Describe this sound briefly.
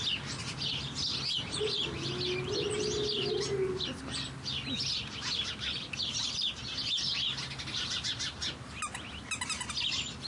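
Many small birds chirping continuously in a rapid, overlapping chatter.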